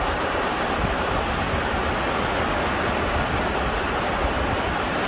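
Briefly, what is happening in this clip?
Steady rush of sea surf washing on the shore, swelling and easing slowly, with wind rumbling on the microphone.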